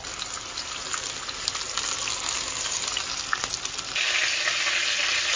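Battered chicken and mushroom pakoras deep-frying in hot oil: a steady sizzle with scattered crackles and pops, growing louder about three and a half seconds in.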